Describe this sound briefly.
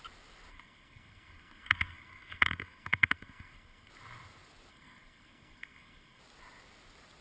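Skis swishing through deep powder snow in a run of turns, with many sharp clicks and knocks over the hiss. It is busiest for most of the run.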